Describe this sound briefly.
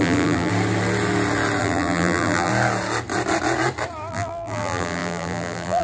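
Monster truck engine revving hard in repeated surges, dropping off throttle for moments between them.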